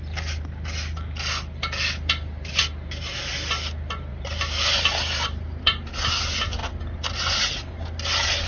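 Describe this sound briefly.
A steel trowel scraping and spreading cement mortar in many short, irregular strokes, over a steady low hum.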